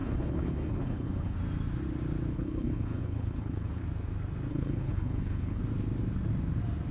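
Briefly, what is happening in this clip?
Dirt bike engine running as the bike is ridden over a rocky dirt track, its note rising and falling with the throttle.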